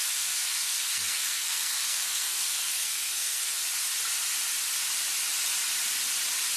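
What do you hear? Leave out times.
Water spraying steadily onto a horse and into the bath water it stands in, a constant even hiss.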